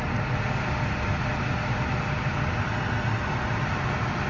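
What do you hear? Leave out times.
Steady low hum with a hiss above it, unchanging throughout, like a fan running.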